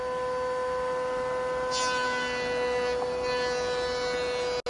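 Router in a router table running at full speed with a steady high whine, as a maple board is fed past an 8-sided birdsmouth bit on a light clean-up pass. A hiss is added from about two seconds in as the bit cuts, and the sound drops out for an instant near the end.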